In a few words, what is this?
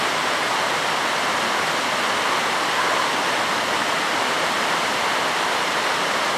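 running water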